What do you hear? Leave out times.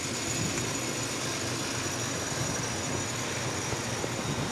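Steady machine-shop noise of a CNC lathe running with coolant spraying inside its enclosure, with a faint high whine throughout.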